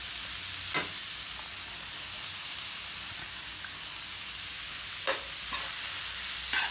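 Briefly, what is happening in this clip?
Grated carrot and beetroot sizzling in oil in a nonstick frying pan, a steady hiss.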